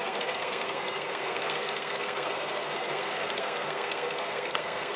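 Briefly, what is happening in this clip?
Metal lathe running with its four-jaw chuck spinning: a steady hum and gear whine, with a carbide insert tool taking light turning passes on bronze stock.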